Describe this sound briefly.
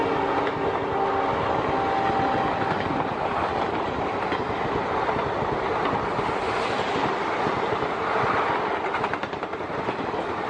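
Indian Railways express train passing at speed.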